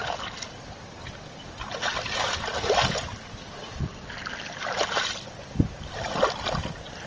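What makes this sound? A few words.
water splashing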